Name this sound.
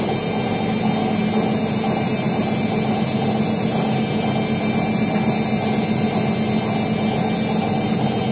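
washing machine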